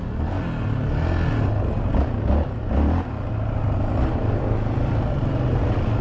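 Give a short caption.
Yamaha Raptor 700R quad's single-cylinder engine with an aftermarket Monster exhaust, revving up and down as it is ridden along a rough dirt trail.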